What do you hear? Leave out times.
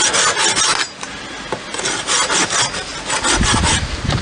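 Rico pruning saw (model RC2250) cutting through a green walnut branch in quick, even strokes.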